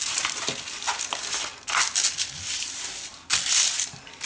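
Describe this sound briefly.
Diamond painting canvas and its plastic film crinkling and rustling as it is unfolded and pressed flat by hand, in uneven crackles.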